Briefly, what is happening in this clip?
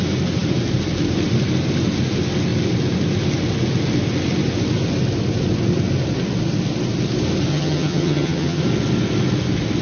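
Steady rumble inside a moving car's cabin in heavy rain: road and tyre noise on the wet road mixed with rain on the car.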